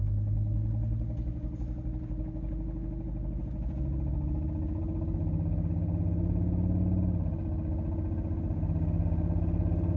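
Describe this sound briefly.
The 6.8-litre V10 of a 2002 Ford Excursion running under load with the window open.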